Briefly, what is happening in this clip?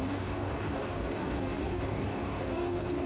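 JR East 185 series electric train pulling out of the station and passing close by, with a steady hum from its traction motors and the rumble of wheels on rail.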